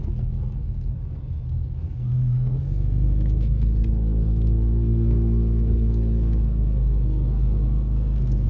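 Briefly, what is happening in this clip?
Car engine and tyre noise on wet pavement, heard from inside the cabin while driving: a steady low rumble.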